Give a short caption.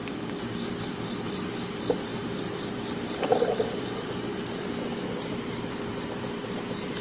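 Night-time insect chorus: crickets trilling in one continuous high steady tone.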